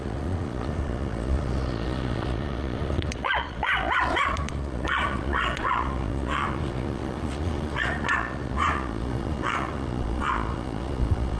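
Small dog barking: about a dozen short, high yapping barks. They start about three seconds in, come in a quick run at first, then grow more spaced out.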